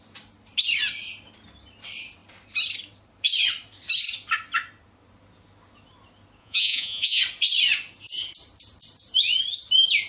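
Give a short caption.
Oriental magpie-robin (kacer) singing.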